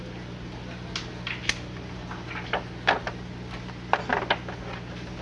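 Clear plastic safety window film on a car door window being handled and lifted by hand: scattered clicks and crackles of the film, thickest about three to four and a half seconds in, over a steady low hum.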